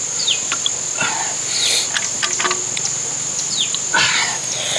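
Steady high-pitched drone of insects, with short falling chirps every second or two and a few light clicks.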